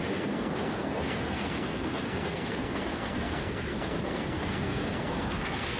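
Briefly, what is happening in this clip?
Freight train cars rolling past at close range, a steady loud rumble and clatter of wheels on the rails.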